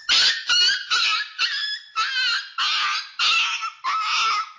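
Boxer puppy yelping and crying in pain, about ten high, sharp cries in quick succession, as she is needled at the base of her tail for a local anaesthetic injection before tail docking.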